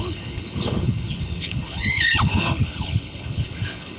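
An animal calls loudly about two seconds in, once, with a falling pitch.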